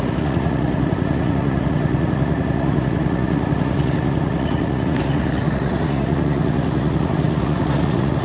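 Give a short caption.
Mercedes-Benz Citaro G articulated city bus's engine idling steadily while the bus stands at a stop, heard from just behind the bus. A thin steady whine sits above the low engine note.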